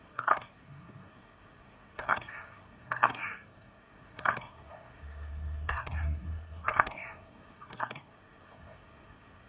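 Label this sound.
computer mouse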